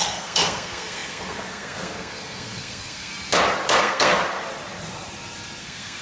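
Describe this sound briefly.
A series of sharp, ringing knocks.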